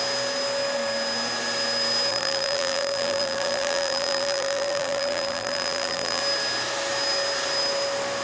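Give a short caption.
Vacuum cleaner switched on.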